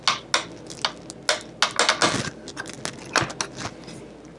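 Irregular sharp clicks and taps of a vintage 1970s Kenmore sewing machine's hard plastic housing and parts being pried and handled, about a dozen, mostly in the first three and a half seconds.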